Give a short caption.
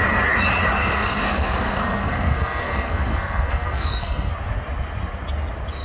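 Freight train cars rolling away on the rails, the rumble fading steadily, with brief high wheel squeals now and then.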